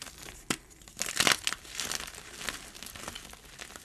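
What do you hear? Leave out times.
Blocks of reformed gym chalk crushed, crumbled and snapped apart by hand: a dense, uneven run of crunching and crackling, with several sharper snaps as pieces break off.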